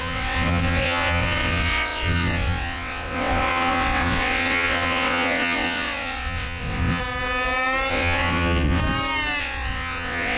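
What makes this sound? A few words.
model airplane engine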